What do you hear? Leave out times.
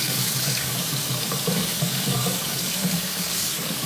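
Water running steadily from a kitchen faucet's pull-down sprayer into a sink, splashing over a hand held under the stream.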